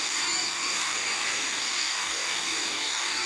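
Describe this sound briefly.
Corded electric sheep-shearing clippers running continuously while shearing a sheep's fleece: a steady motor whine that dips slightly in pitch a couple of times.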